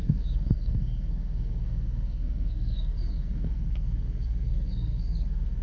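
Steady low rumble with small birds chirping in short, high notes scattered through it.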